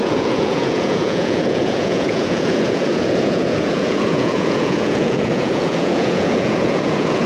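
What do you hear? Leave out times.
Steady rush of flowing river water.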